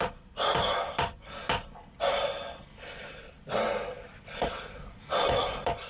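A wooden mallet knocking sharply on a wooden peg held against a man's upper spine, several irregular strikes with four quick ones in the first two seconds, aimed at a protruding vertebra. Between the strikes the patient takes loud, deep breaths and gasps.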